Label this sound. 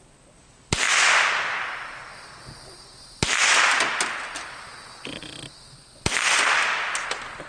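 rifle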